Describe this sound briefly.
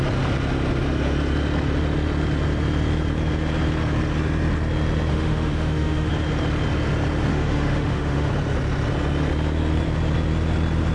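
Sport quad (ATV) engine running under way.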